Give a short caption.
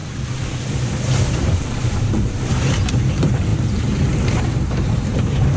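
Canoe hull dragged over grass and through brush: a continuous scraping rumble with branches swishing and crackling against it, picked up by a camera mounted on the canoe itself.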